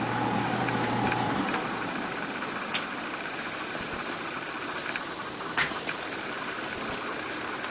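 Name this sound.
machine hum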